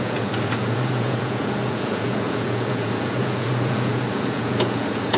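Steady whir of a pit cooling blower running, with a constant low hum and a few light clicks near the end.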